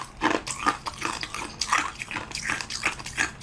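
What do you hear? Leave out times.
Close-up biting and crunching of a frozen ice block: sharp cracks and crunches in quick runs, with short pauses between bites.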